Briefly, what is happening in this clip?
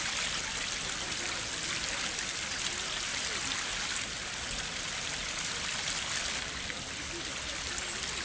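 Steady rush of running water flowing into a pond, with faint voices in the background.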